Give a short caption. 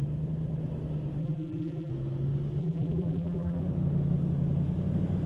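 A vehicle's engine running while driving, its revs rising and falling again and again.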